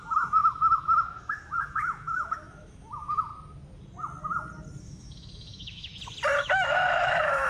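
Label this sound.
chicken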